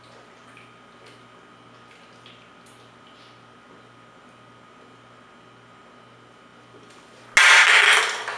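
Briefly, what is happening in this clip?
A person chugging a can of beer: faint gulps over a quiet room.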